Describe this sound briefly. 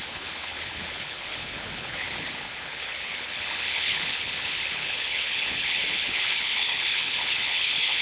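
Victorian Railways K-class 2-8-0 steam locomotive moving slowly, hissing steam.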